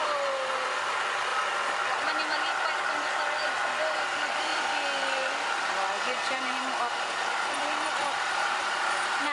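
Small river boat under way, a steady running hum, with scattered voices of people talking in the background.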